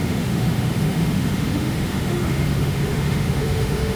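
Boeing 777-300ER's GE90 jet engines running with a steady low rumble, a tone slowly rising in pitch in the second half.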